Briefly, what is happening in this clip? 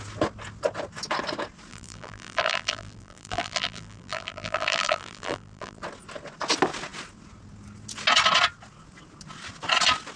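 Hand tools and steel bolts clinking and scraping against metal while a front bumper is bolted onto a UTV's frame. The sounds are short and irregular.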